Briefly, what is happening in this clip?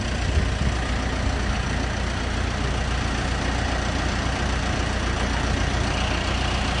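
An engine idling steadily.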